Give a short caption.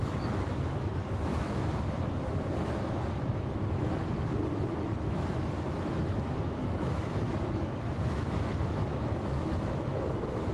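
Steady running noise of a train heard from inside the carriage as it crosses a steel truss bridge: an even rumble of wheels on rail.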